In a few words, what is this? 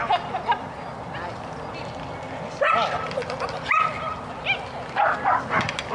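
dog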